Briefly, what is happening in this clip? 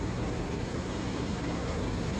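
Surf washing up a sandy beach.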